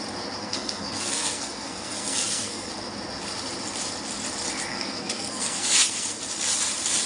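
Thin plastic bag rustling and crinkling in irregular short bursts as it is handled and opened, loudest about five and a half seconds in, over a steady background hiss.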